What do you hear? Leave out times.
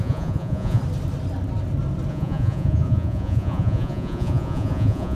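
City bus heard from inside the passenger cabin.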